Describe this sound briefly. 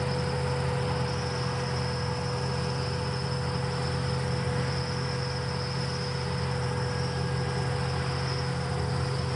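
A steady, unbroken chorus of crickets chirping, over a low, steady engine hum from the harvesting machines working in the field.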